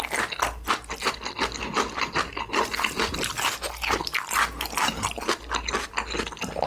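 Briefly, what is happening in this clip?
Close-miked chewing of a big mouthful of Jjapaghetti black-bean instant noodles: wet smacking and crunching in quick, irregular clicks.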